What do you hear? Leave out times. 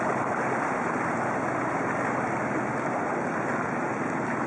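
Harsh wind noise buffeting a bicycle-mounted camera's microphone, steady throughout.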